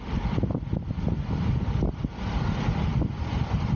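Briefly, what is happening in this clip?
Wind buffeting the microphone of a camera carried on a road bike at speed: a dense low rush broken by frequent short gusty thumps.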